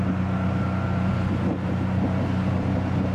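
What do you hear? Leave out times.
Honda four-stroke outboard motor running steadily with the boat underway.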